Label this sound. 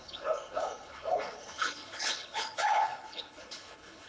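dog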